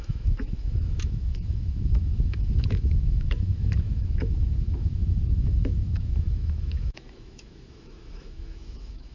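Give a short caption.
Wind buffeting the camera microphone.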